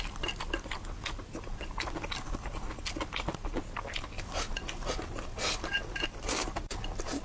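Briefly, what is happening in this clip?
Close-up eating sounds: stir-fried instant noodles slurped and chewed, with wooden chopsticks clicking and scraping against the stone bowl.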